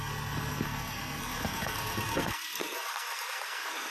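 Electric fan running with a steady low motor hum and scattered light clicks, then cutting off abruptly about two and a half seconds in, followed by a couple of clicks.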